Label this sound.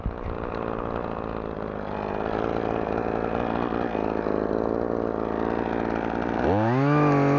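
chainsaw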